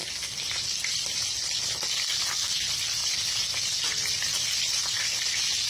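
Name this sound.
frying fish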